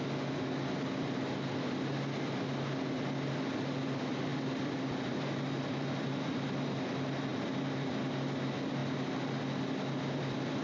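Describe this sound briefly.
Steady, loud drone of running refrigeration machinery: compressors and condenser fans in a compressor room, an even hum that does not change.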